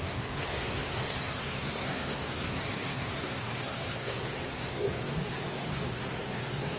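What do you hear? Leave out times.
Exterior rain ambience in a residential area: a soft, steady hiss of falling rain with a few sharp single drop ticks standing out.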